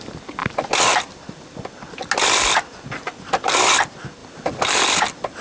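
Industrial lockstitch sewing machine stitching a narrow piping strip onto a fabric edge in short runs, four brief bursts about a second and a half apart, stopping between runs to guide the fabric.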